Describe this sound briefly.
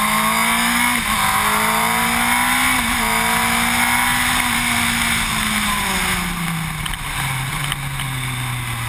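Yamaha R1 motorcycle's inline-four engine running at speed on track, its note climbing and falling as the bike accelerates and slows, over steady wind rush.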